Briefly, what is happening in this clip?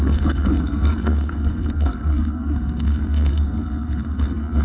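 Wind noise on the microphone of a camera riding on a moving bicycle, with scattered knocks and rattles.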